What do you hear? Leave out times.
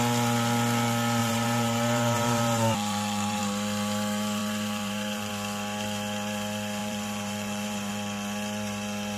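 Backpack power sprayer's small two-stroke engine running steadily at high speed while it sprays water.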